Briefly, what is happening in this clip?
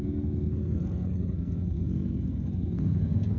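Off-road dune buggy and side-by-side UTV engines running and revving up and down.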